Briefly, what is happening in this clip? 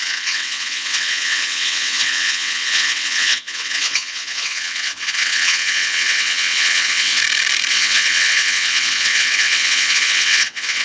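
Battery-operated tin clapping-monkey toy mechanism running: a small electric motor and gear train whirring steadily, with sharp metallic clicks and rattles from the arm linkages at irregular intervals.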